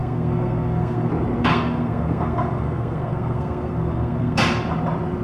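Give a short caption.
Elevator car travelling in its hoistway, heard from the car top.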